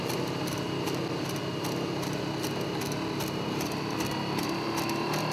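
Boston Dynamics LS3 legged robot walking: a steady engine drone with a thin high whine, overlaid by regular sharp clicks several times a second.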